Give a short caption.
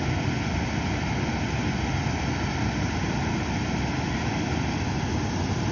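Kartar combine harvester and Farmtrac tractor running together in a paddy field: a steady, unbroken engine and machinery drone.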